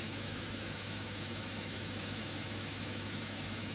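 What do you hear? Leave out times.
Steaks frying in butter and garlic in a frying pan, sizzling steadily, with a constant low hum underneath.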